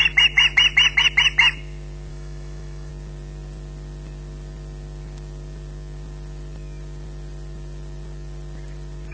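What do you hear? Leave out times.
Osprey calling on its nest.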